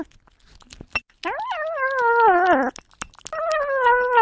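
Ginger kitten eating wet food close to a microphone, making pitched humming growls as it eats, amid wet licking and chewing clicks. A short hum at the very start, then two longer ones beginning about a second and a half and three and a half seconds in, each sagging in pitch at its end.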